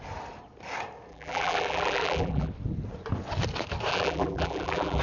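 Irregular scraping and rubbing on a corrugated metal roof, swelling about one and a half seconds in and carrying on in uneven strokes.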